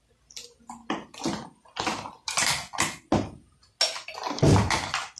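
Handling noise from hands working with small parts and tools on a workbench: a quick, irregular run of short rustling, scraping sounds, the loudest, with a dull knock in it, about four and a half seconds in.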